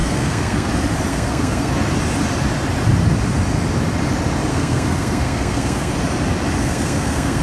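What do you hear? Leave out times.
A blast furnace tap hole being opened by machine, flame and sparks spraying from the hole, makes a loud, steady roar with a deep rumble and no clear pitch or rhythm.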